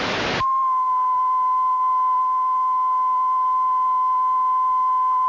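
A short burst of analogue TV static hiss, which cuts off under half a second in to a steady, unbroken test-tone beep, the reference tone that goes with television colour bars.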